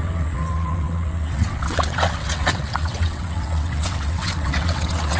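Shallow paddy water splashing and sloshing in irregular bursts from about one and a half seconds in, as a bamboo fish trap is lifted from it and someone wades through it, over a steady low hum.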